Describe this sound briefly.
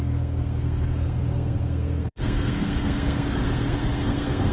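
Boat outboard motor running steadily.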